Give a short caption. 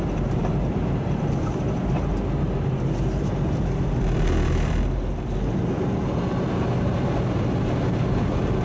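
Semi truck's diesel engine running steadily under load on a mountain climb, heard from inside the cab as a low drone mixed with road noise.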